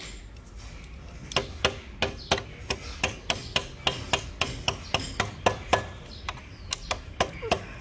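Repeated metal-on-metal knocks: a wrench hammering the butt of a screwdriver held against the rear axle of a Bajaj Pulsar NS160 to drive the axle out. A few spaced taps come first, then steady sharp strikes about three a second from about one and a half seconds in.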